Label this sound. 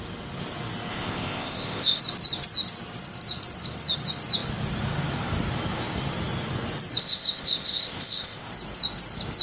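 white-eye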